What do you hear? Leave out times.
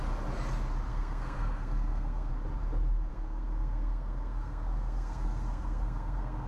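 Car driving, heard from inside the cabin: a steady low rumble of engine and tyres on the road.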